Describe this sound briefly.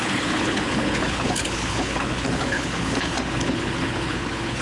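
John Deere 135D excavator's Isuzu Tier 3 diesel engine running steadily under load while the machine digs, with scattered metallic clanks from the bucket and attachment.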